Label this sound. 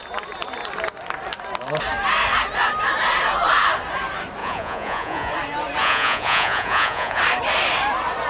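crowd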